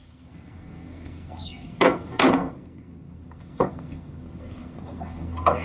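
Knocks and clicks of hand tools and hardware handled at a metal bus bay door: two sharp knocks about two seconds in, another near four seconds, and a run of small clicks near the end, over a steady low hum.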